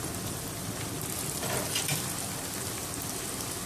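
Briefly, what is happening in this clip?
Panko-breaded pork loin slices sizzling in hot cooking oil in a frying pan, a steady hiss full of small crackles.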